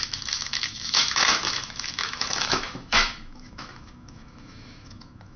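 Foil wrapper of a 2020-21 Upper Deck Series 1 hockey card pack crinkling and tearing as it is ripped open, with one sharp click about two and a half seconds in.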